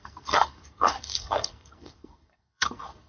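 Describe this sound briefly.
Close-miked eating sounds: crunchy chewing and smacking mouth noises, mixed with crisp raw lettuce leaves crackling as they are torn by hand.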